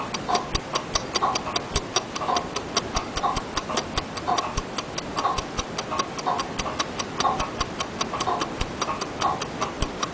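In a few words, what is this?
clock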